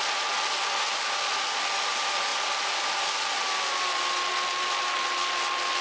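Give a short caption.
Small electric RC flying wing's motor and propeller whining steadily over heavy wind rush, heard from a camera on the airframe in flight.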